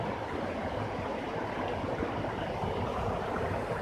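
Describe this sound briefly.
Small waterfall cascading down rock ledges: a steady rush of falling and splashing water.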